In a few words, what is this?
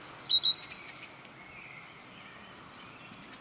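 bird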